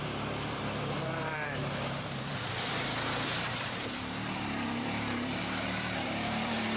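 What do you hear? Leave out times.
ATV engine running under load as the quad bike drives off over rough, muddy ground, its pitch rising and falling with the throttle.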